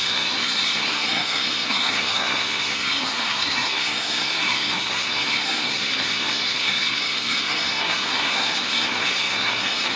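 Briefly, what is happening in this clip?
Bottling-line machinery running: bottle conveyors and an automatic sleeve labeling machine making a steady, loud mechanical noise with a high whine.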